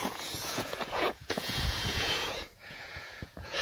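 A person breathing heavily close to the microphone, a few long breaths of about a second each.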